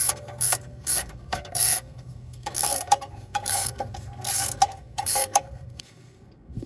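Hand ratchet wrench clicking in repeated short strokes as it turns a ball joint bolt on a Volvo 740's front suspension; the clicking stops about five and a half seconds in.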